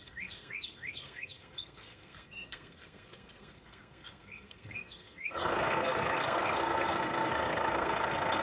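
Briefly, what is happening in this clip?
Small birds chirping in quick repeated trills.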